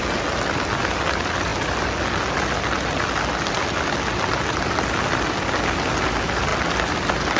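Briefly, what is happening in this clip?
Steady rain falling, an even hiss.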